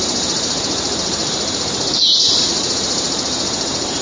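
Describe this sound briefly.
Cicada singing, robot-like.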